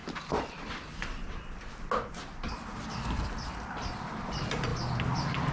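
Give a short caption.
Sharp clicks and knocks of plastic and metal parts being handled at the radiator filler neck as the coolant-filling funnel is taken off.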